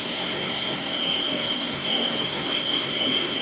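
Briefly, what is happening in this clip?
Small remote-control toy helicopter in flight, its motor and rotors giving a steady high whine that wavers slightly in pitch.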